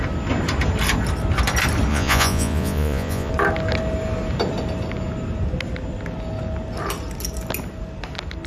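Keys jangling and clinking with a run of sharp metallic clicks as a glass shop door is unlocked and opened.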